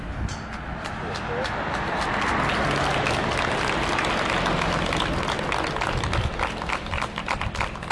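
A small crowd applauding. The clapping builds up a couple of seconds in and is thickest through the middle, then thins out near the end.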